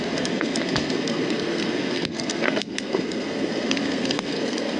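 Wood campfire burning, a steady crackle with sharp pops of the burning logs, and a few louder snaps near the middle.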